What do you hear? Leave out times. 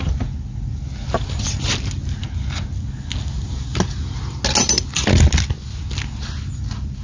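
Scattered knocks, scrapes and rustles of tools and a timber batten being handled and set against a wall.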